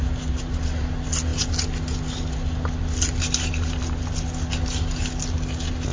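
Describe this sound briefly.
Rosemary sprig being stripped and crumbled between fingers: a continuous patter of faint, crisp crackles and rustles, over a steady low electrical hum.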